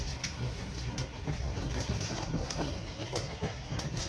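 Passenger train running along the track, heard from inside the carriage: a steady low rumble with frequent short clicks and knocks from the wheels on the rails.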